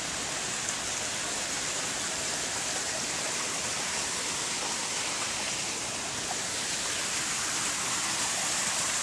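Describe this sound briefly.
Garden waterfall and stream cascading over rocks.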